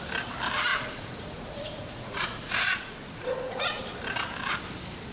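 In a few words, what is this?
macaw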